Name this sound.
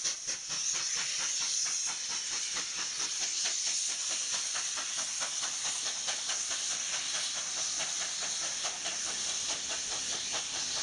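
steam train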